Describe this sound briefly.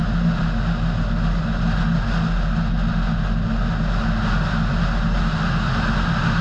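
A car driving at a steady speed: an even, unbroken drone of engine and tyre noise with a constant low hum.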